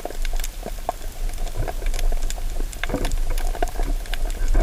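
Underwater sound heard through a GoPro's waterproof housing: a low, muffled rumble with scattered sharp clicks and crackles, and a couple of louder muffled bursts of water movement about three seconds in and near the end.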